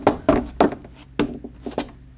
Running Footsteps on Wood Stairs
HIGH VOLUME WARNING. Foley recording of a person running up/down hardwood stairs with sneaker shoes on (specifically Vans).
step, floor, foley, foot, wood, stair, creaky, shoes, squeaking, hardwood, running, stairs, footsteps, shoe, steps, walk, run, feet